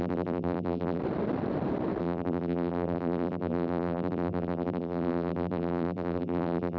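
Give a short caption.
Aircraft in flight: a steady, unbroken noise of engines and rushing air, with wind on the microphone.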